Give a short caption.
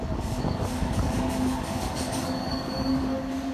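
Indian Railways electric-hauled goods train passing close by with a steady heavy rumble and wagon clatter.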